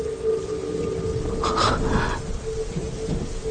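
Rain falling steadily with low thunder rumbling under it, beneath a steady held tone. A short louder burst comes about one and a half seconds in.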